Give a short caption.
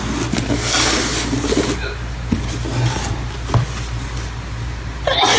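Cardboard shoebox and sneakers being handled: rubbing and scraping of cardboard, a couple of light knocks, and one short sharp burst.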